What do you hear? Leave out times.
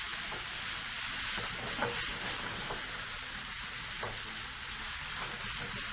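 Sliced red onions and chopped tomatoes sizzling steadily in oil in a very hot nonstick pan, with a spoon stirring and scraping through them now and then.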